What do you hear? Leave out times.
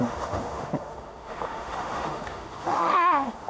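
Dogs swimming and wading through shallow lake water, splashing and sloshing steadily.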